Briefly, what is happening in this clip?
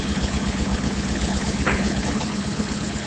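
Delivery vehicle's engine running at low revs, a steady, even throb with a constant hum.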